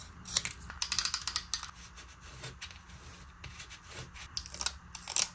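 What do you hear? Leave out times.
Close-up paper and stationery handling while decorating a journal: scattered small taps, clicks and rustles.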